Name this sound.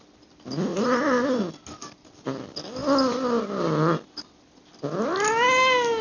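cat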